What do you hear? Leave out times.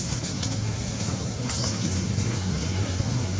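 Outdoor ambience.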